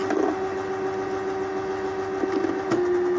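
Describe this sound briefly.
Small electric pitching machine humming steadily.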